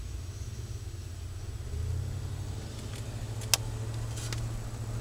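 Exhaust of a 351 Windsor V8 through a Flowmaster Delta Flow 50 series muffler, heard inside the van's cabin as a steady low drone that swells a little about one and a half seconds in. A few sharp clicks or rattles come near the middle, the loudest a little before three and a half seconds in.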